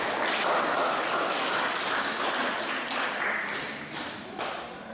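Audience applauding, a dense patter of many hands clapping that fades away over the last second or so.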